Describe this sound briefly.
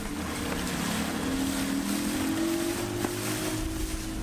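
Flats boat's outboard motor accelerating.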